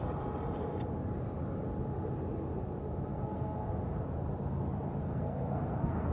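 GE ES44C4 diesel-electric locomotives hauling a double-stack freight train: a steady low engine rumble with a faint hum on top, growing a little louder near the end as the train draws closer.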